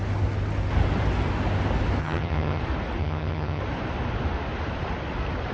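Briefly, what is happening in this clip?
Shallow river rapids rushing over stones: a steady wash of running water.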